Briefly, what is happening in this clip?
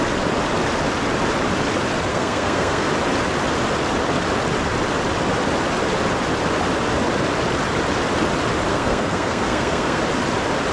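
Stream water rushing steadily, an even hiss of moving water with no break.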